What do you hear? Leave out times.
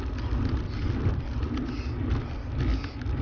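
Road bike riding over rough, patched tarmac: tyre rumble and wind buffeting on a handlebar-mounted camera, with frequent small knocks and rattles from bumps in the surface.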